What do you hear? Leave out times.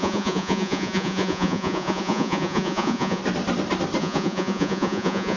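Steam train hauled by geared steam locomotives running on a mountain logging line: a steady, rapid clatter of working locomotive and rolling car wheels on the rails.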